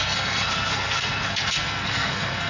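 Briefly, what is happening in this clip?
LS XR3140 compact tractor's diesel engine running steadily, driving a PTO post hole auger as it is lifted out of the hole to clear loose dirt.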